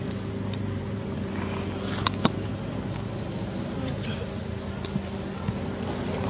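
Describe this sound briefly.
Steady outdoor background of a low hum and a high, even whine.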